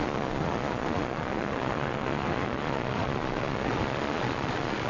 Unnamed Road, Scarborough, ON, Canada - Waves of Lake Ontario 4
Waves rolling onto beach.